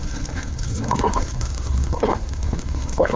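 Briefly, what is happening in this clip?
Sprite poured into a glass mug over ice.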